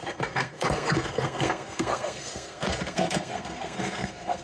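Cardboard shipping box being handled and set aside: scattered light knocks and scuffs with faint rustling, the sharpest knock about half a second in.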